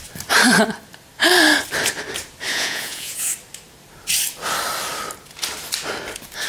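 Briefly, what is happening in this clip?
A woman breathing hard through repeated ape jumps: sharp exhales and gasps.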